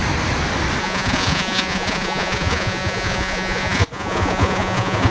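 Steady outdoor background noise, an even hiss with no distinct event. The sound cuts out for a split second about three and a half seconds in, and a low steady hum comes in after it.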